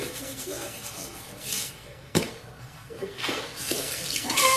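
Salt shaken from a shaker onto raw tilapia fillets in a stainless steel bowl: a few short, hissy rattling spells, with one sharp knock about halfway through. A short falling squeak near the end.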